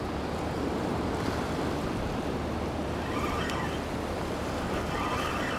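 Sea waves washing against jetty rocks, with wind buffeting the microphone. From about three and a half seconds in come two short bursts of a high-pitched whirring sound.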